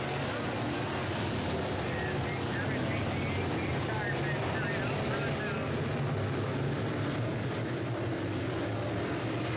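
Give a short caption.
A field of IMCA Modified dirt-track race cars with V8 engines running at racing speed. The engine notes rise and fall continuously as the cars lap the oval and pass through the turns.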